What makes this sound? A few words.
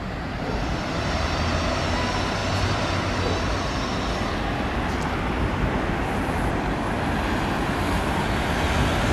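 traffic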